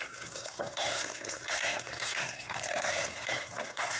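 Thick ground coconut masala paste being scraped out of a mixer jar into a pot of boiled brinjal: irregular utensil scrapes and clinks starting about a second in, over the pot simmering.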